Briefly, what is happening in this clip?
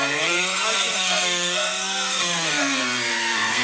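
Corded rotary tool with a small cut-off wheel cutting through a plastic bumper cover. Its high whine sags as the wheel bites into the plastic and rises again as the load comes off.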